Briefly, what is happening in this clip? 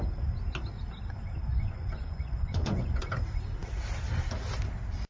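A few sharp clicks and taps of hands working the metal fittings of an RV propane regulator while wrapping thread tape on them.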